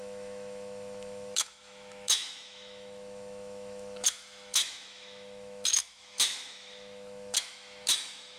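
MTZ-80 tractor starter on a bench test, giving a steady electric hum while powered. Five times the hum is cut by a pair of sharp clicks about half a second apart, as the clamp is pulled off and touched back to the solenoid terminal. After each pair the hum builds back up.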